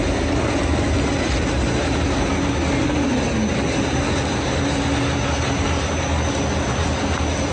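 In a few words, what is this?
traffic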